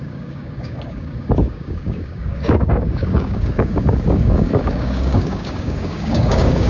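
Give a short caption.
Diesel engine of a JCB TM310S pivot-steer telescopic wheel loader idling steadily.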